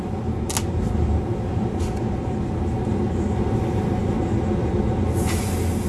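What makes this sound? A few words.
airbrush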